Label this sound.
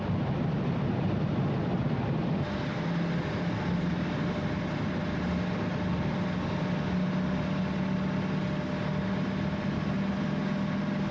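ship engine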